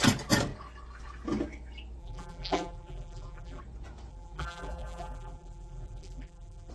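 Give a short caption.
Kitchen sink work: a plastic container knocking and clattering as it is rinsed and handled.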